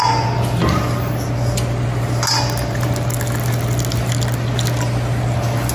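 Cooked bow-tie pasta being handled and tipped from a pot into a cast-iron pot of gravy, with a few sharp metal clinks of cookware. A steady low hum runs underneath.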